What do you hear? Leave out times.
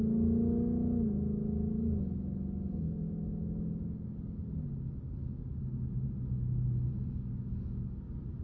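Ford Mustang engine heard from inside the cabin while driving.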